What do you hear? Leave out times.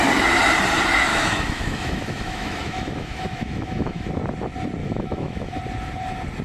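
Train running past a railway level crossing.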